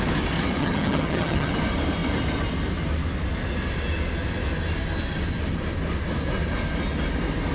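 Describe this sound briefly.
Freight cars of a CSX manifest train rolling past close by: a steady rumble and clatter of steel wheels on the rails.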